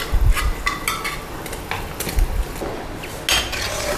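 Metal ladle stirring mutton bone curry in an aluminium kadai, scraping and clinking against the pan now and then, with a sharper clank about three seconds in.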